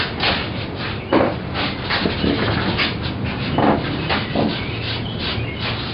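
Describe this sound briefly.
Irregular scratchy rubbing strokes of oil paint being worked onto a small 8x10 painting surface.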